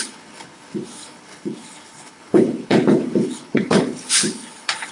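Whiteboard marker drawing a circuit diagram: short, separate strokes and taps on the board, a cluster of them about midway, with quiet gaps between.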